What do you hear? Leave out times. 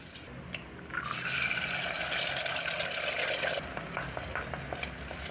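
Ham, egg and rice frying in a small nonstick electric cooking pot: a steady sizzle with many quick clicks and scrapes of a utensil stirring the food against the pot.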